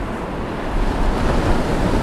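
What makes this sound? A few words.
ocean surf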